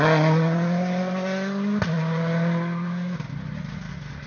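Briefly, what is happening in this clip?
Rally car engines heard approaching up a twisty stage, revs rising and falling over and over with the gear changes and braking, growing louder as each car nears.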